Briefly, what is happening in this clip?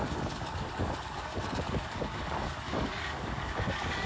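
Komatsu D61PX bulldozer's diesel engine running as it pushes sand.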